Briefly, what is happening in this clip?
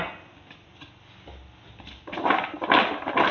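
Peanuts rattling in a bowl as they are tossed to coat them with sugar syrup.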